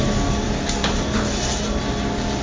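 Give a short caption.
Dumpster-compacting truck running, its engine and hydraulics driving a boom arm that presses down into a roll-off dumpster, with a steady drone and a warning beep repeating throughout.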